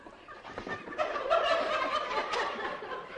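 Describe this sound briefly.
People laughing on a film set.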